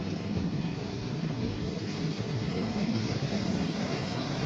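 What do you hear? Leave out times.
A passenger train rolling slowly past along a station platform.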